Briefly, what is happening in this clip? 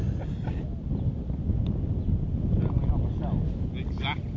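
Wind buffeting the microphone, a steady low rumble, with faint, indistinct voices.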